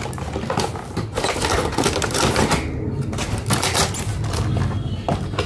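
Thin clear plastic blister packaging crackling and clicking irregularly as it is handled and pulled off a moulded plastic tray, the clicks thinning out near the end.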